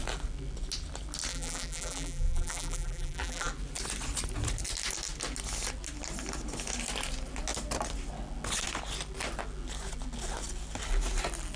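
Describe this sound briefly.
Foil wrapper of a Pokémon card booster pack crinkling and tearing open by hand, in irregular crackles, with the cards inside being handled.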